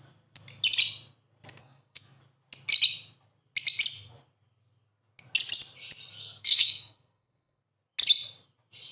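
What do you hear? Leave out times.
Lovebird chirping in short, shrill calls that come in irregular bouts of two or three, with brief pauses between them.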